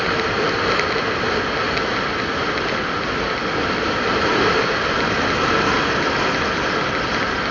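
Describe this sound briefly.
Moving vehicle on a road: a steady rush of engine, wind and road noise.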